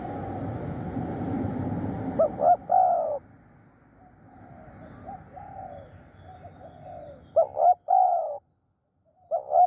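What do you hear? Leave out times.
Spotted dove cooing.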